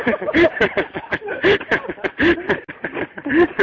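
Loud, excited young men's voices shouting and laughing over one another, with sharp clicks scattered throughout.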